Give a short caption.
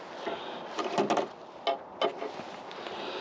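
Scattered knocks, clanks and short scrapes of steel rebar being handled and bent into stirrups on a hand-operated bending jig.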